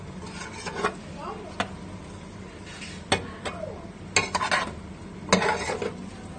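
Metal spoon stirring beef chunks and vegetables in a nonstick frying pan, with irregular clinks and scrapes against the pan that come thicker and louder in the second half. A low steady hum runs underneath.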